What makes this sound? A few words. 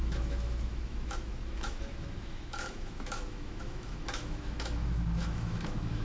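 ticking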